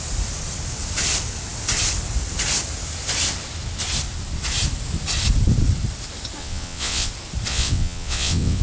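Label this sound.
hydrant spray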